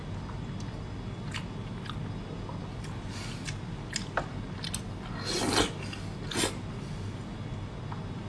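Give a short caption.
Close-miked eating: biting and chewing braised fatty pork, with many small wet clicks and a few louder, longer mouth sounds, over a steady low hum.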